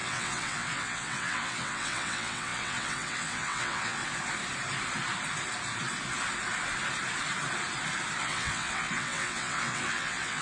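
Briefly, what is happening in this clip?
Steady rush of flowing water in a koi pond, running at an even level.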